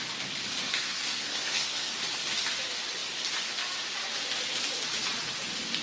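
Heavy rain pouring onto wet paving and puddles: a steady hiss with scattered small splashes throughout.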